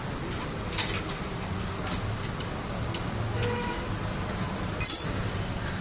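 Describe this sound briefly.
Steel spanners clicking against a motorcycle rear drum brake's adjuster nut and rod as the brake is adjusted: scattered light metal clinks.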